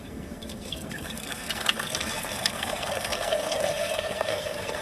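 Water poured from a plastic gallon jug into a small metal camp pot, a splashing stream starting about a second in and running steadily, with a hollow note from the pot as it fills.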